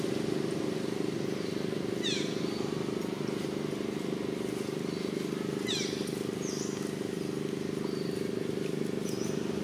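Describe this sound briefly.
Steady low hum of a running motor, several tones held together without change. A few brief high chirps sweep downward over it now and then.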